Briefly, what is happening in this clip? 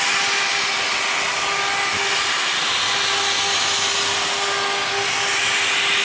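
Small angle grinder fitted with a sanding disc, running steadily with a constant whine as it sands along a wooden slingshot-rifle stock.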